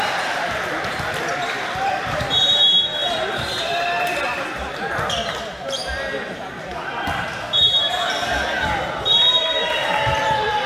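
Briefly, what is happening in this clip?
Indoor volleyball rally sounds in a large hall. The ball is struck and bounces with dull thuds, and sneakers squeak briefly and repeatedly on the court floor, under a steady din of players' and spectators' voices.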